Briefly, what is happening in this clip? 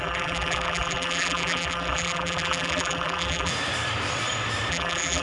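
Steady, loud mechanical din of rubber-glove factory production machinery, an unbroken rumble and hiss with faint high squeaks here and there.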